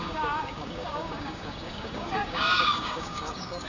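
Two loud honking animal calls, one right at the start and the second at about two and a half seconds, over faint background voices.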